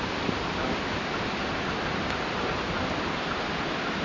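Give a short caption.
Steady rush of water spilling down a dam spillway into the river pool below.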